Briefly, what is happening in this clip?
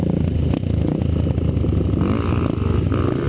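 Kawasaki KLX150 dirt bike's single-cylinder four-stroke engine running under the rider.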